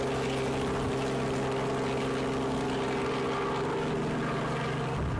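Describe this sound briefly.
Light helicopter in flight, its engine and rotor running loud and steady.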